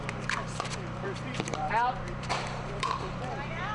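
Pickleball rally: paddles striking a hard plastic ball, several sharp pops about a second apart.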